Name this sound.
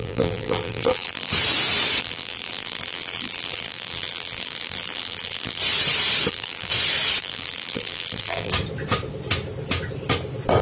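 mortar and pestle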